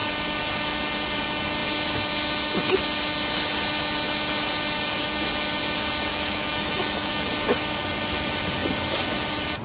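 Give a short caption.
A steady mechanical or electrical buzz with many even overtones, broken by a few soft clicks.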